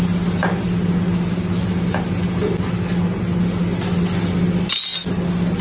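Chef's knife slicing a lemon on a plastic cutting board: a couple of soft knocks as the blade meets the board, over a steady low hum. About four and a half seconds in there is one brief loud noise.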